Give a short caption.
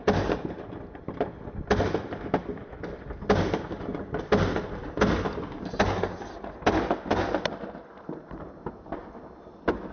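Many fireworks exploding together: a dense, irregular run of sharp bangs and crackle.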